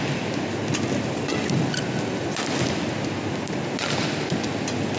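Badminton rackets striking a shuttlecock in a rally: sharp pops about a second apart over a steady hall hum.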